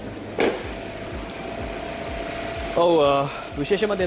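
A single sharp click about half a second in as a car bonnet's latch releases and the bonnet is lifted, followed by a faint steady hum. A short burst of a man's voice comes near the end.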